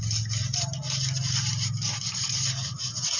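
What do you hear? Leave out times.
A hand trigger spray bottle squirting degreaser onto the oily timing cover of a Toyota 2C diesel engine, with rubbing and scrubbing on the greasy metal.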